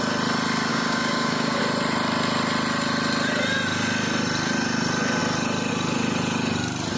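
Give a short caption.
Tractor engine running steadily, powering a three-point-hitch wood splitter while a block of firewood is pushed against the wedge and split.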